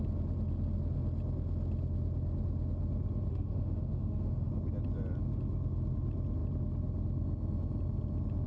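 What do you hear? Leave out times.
Aquila A210's Rotax 912 four-cylinder piston engine and propeller at low idle while the plane rolls along the runway after landing, heard inside the cockpit as a steady, loud drone.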